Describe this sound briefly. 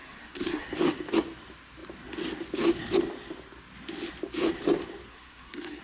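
Kitchen knife slicing garlic cloves on a cutting board.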